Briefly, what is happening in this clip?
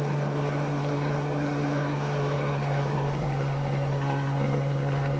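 Detroit Series 60 diesel in a 1998 Peterbilt 379 running its jake brake (engine compression brake) at about 1450 rpm on a loaded downhill grade, a loud, steady exhaust note out of 7-inch stacks with slight swells. Heard from inside the cab with the windows half open.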